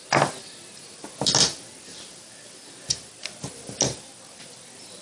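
Handling noise: about five short rustles and knocks from the fabric cushion being handled close to the microphone. The loudest is a double one about a second in.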